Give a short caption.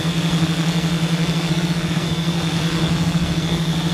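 Hexacopter drone's electric motors and propellers running steadily in flight, heard from the camera mounted on the drone.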